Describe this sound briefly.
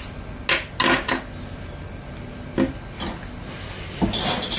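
Aerosol spray paint can spraying in three long hisses.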